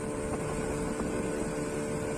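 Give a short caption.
Outboard motor of a small river boat running steadily under way, with wind buffeting the microphone.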